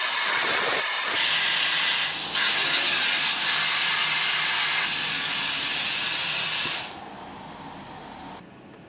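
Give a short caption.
CNC plasma cutter torch cutting through an old steel radiator panel: a loud, steady hiss with irregular crackling.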